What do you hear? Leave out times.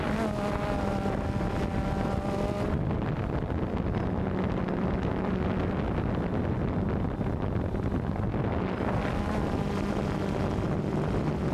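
Rotors and motors of a radio-controlled aircraft heard from its onboard camera: a steady hum whose pitch shifts up and down as the craft manoeuvres, mixed with heavy wind rush on the microphone.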